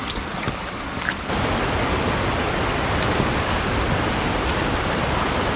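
Mountain creek water rushing steadily over rocks, louder from about one and a half seconds in, with a few faint clicks.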